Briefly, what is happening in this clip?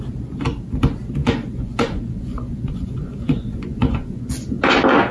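Small clicks and scrapes of a screw being turned by hand and screwdriver into the plastic shell of a Daisy Powerline 426 BB pistol.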